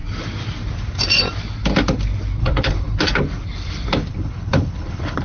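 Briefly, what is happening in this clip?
Spanners working the bolt at the base of a van's front shock absorber.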